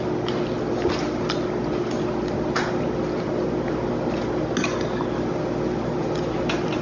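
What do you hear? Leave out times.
Close-up wet chewing and lip-smacking of saucy shrimp being eaten with the fingers, with a few short sharp clicks, over a steady low background hum.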